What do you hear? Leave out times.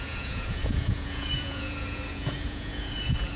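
Footsteps on grass and grit, with a few scuffs and knocks.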